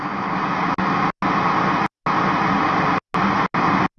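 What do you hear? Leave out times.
Television static hiss, a steady noise that cuts out abruptly several times in short silent breaks.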